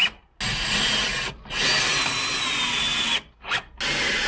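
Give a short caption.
Cordless drill-driver driving screws into the wooden frame of an attic ladder, in about four runs of motor whine with short stops between them. The whine sinks slightly in pitch during the longer runs.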